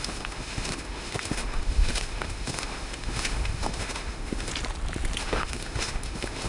Kalamaja park (former cemetery) - A sonic walk and deep listening to Kalamaja 2 (from Kai Center)
Recorded with a Zoom H4N Pro, pointed at the ground while walking together with 17 other people
A sonic walk and deep listening to Kalamaja - organised by Kai Center & Photomonth, Tallinn on the 3rd of November 2019.
Elin Már Øyen Vister in collaboration with guests Ene Lukka, Evelin Reimand and Kadi Uibo.
How can we know who we are if we don't know who we were?... History is not the story of strangers, aliens from another realm; it is the story of us had we been born a little earlier." - Stephen Fry